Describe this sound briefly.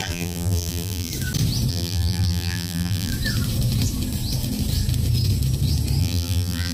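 Rural outdoor ambience: a steady low rumble with birds chirping on and off, and a few light clicks.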